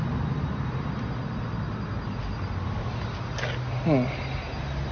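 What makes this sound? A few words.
traffic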